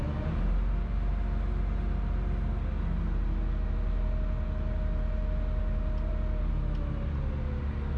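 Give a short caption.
Crane's diesel engine running steadily, heard from inside the operator's cab.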